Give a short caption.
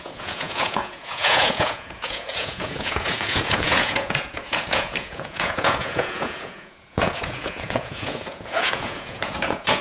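A sheet of paper folded back and forth by hand, rustling and crinkling in irregular strokes, as flash powder is mixed inside the fold.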